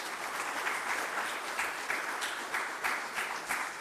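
Applause from a room full of people, starting at once and holding steady, with single sharp claps standing out.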